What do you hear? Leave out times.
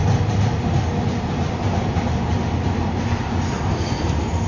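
Train running along the line: a continuous rumble of wheels on rail with a steady hum.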